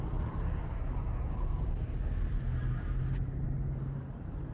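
City road traffic: car engines running with a steady low hum and the rush of vehicles passing. The higher hiss drops away suddenly about three and a half seconds in.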